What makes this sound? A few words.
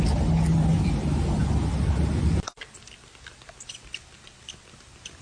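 kitten suckling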